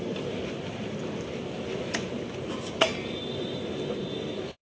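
Halwa being stirred in a large aluminium cooking pot with a long paddle: a steady low churning noise with two sharp metallic clinks of the paddle against the pot, about two and three seconds in.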